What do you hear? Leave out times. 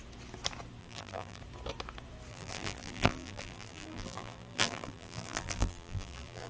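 Thin plastic penny sleeves crinkling as trading cards are handled and slid into them, in a run of short, irregular crackles and small clicks.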